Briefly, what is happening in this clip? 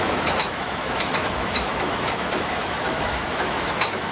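Hand-pumped hydraulic shop press being worked to press the parts of a crankshaft pulley together.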